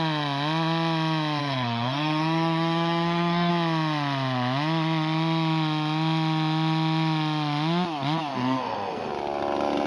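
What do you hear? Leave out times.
Farmertech/Huztl MS 440 clone two-stroke chainsaw cutting through a big hardwood round at full throttle.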